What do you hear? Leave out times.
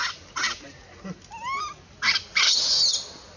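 Newborn macaque crying.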